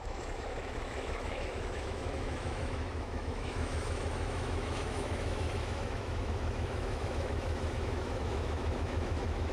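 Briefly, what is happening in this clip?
ALCO diesel locomotives (an RS11 and an RS32) running, a steady heavy engine rumble mixed with rail noise.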